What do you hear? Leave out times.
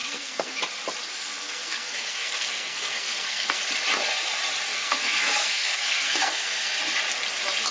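Chicken pieces sizzling in hot oil in an iron wok, stirred with a wooden spatula that scrapes and knocks against the pan over and over.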